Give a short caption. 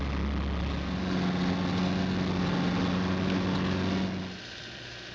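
Land Rover engine running as it drives across a field, heard loud and close from the bonnet.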